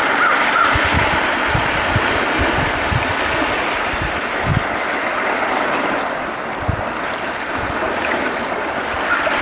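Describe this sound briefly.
Steady wind rushing over the microphone with irregular low buffeting thumps, over waves washing on a sandy lakeshore.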